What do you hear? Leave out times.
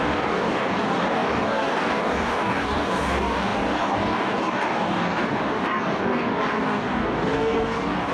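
Several NASCAR race trucks' V8 engines running together at speed, a dense engine din whose many pitches rise and fall as the trucks go by.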